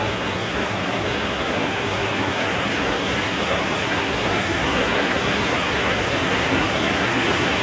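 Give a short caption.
Steady wind blowing through trees, a continuous rustling rush of leaves and branches.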